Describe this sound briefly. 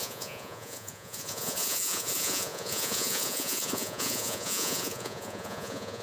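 Plastic wrap and cardboard packaging rustling and crinkling as a dome Wi-Fi CCTV camera and its cables are unpacked, with scattered clicks and knocks of the plastic parts set down on a tile floor.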